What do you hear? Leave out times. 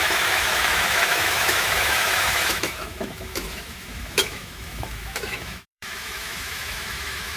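Shredded cabbage and brinjal tipped into hot oil with a dried red chilli tempering in a kadhai over a wood-fired clay stove, sizzling loudly.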